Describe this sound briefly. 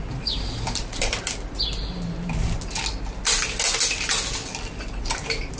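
House sparrows at a wooden balcony seed feeder.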